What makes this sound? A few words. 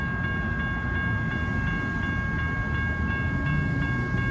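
crossing bell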